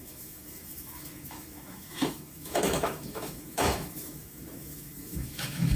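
Kitchen handling sounds: a few light knocks and clicks as items are moved on the counter and stove, the sharpest about three and a half seconds in, then a low thump near the end from a wall cabinet door.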